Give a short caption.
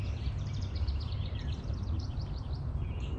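Small wild birds chirping and singing almost continuously over a steady low outdoor rumble.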